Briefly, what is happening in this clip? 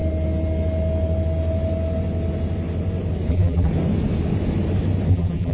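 A Volvo B7R coach's six-cylinder diesel and drivetrain heard from inside the saloon on the move: a steady low rumble with a whine that climbs slowly as the coach gathers speed.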